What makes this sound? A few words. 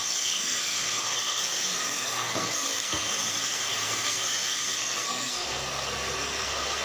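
table saw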